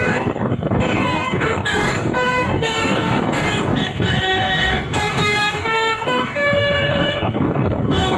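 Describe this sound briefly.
Basuri telolet horn on a tour bus playing a quick tune of pitched toots, note after note with a few short gaps, over engine and road noise.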